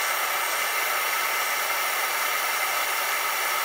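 Steady hiss with a few faint steady tones underneath and no distinct events: background noise while soldering.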